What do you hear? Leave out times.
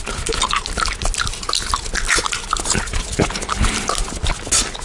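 Bubblegum chewed close to a microphone: a steady run of wet mouth clicks and smacks.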